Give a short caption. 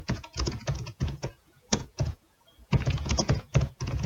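Typing on a computer keyboard.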